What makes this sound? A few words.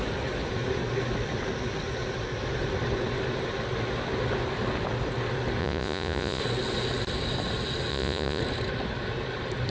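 bicycle ride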